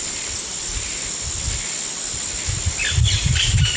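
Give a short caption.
Outdoor ambience of birds chirping in short scattered bursts, over a steady faint high hiss and intermittent low rumbles.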